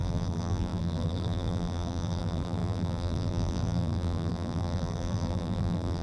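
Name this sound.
crow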